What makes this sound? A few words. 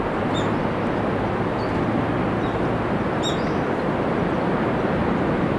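outdoor ambience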